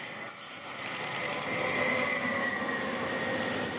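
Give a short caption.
Electric multiple-unit passenger train passing close by.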